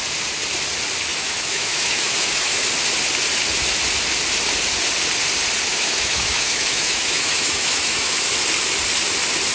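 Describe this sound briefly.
Steady rush of a waterfall pouring into a rocky pool, with a few faint low rumbles.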